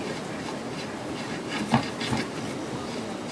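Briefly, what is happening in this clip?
Light metallic ticking and rubbing as the parts of a Sturmey-Archer three-speed hub clamped in a vise are turned by hand.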